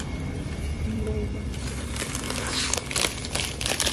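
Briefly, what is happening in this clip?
Short high beeps of a checkout barcode scanner as items are scanned, four in all.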